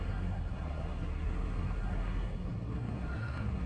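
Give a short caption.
Heavy-equipment diesel engine running steadily.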